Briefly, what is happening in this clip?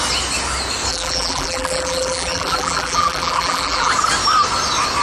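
Busy tropical rainforest dawn chorus: many birds chirping, whistling and calling over one another.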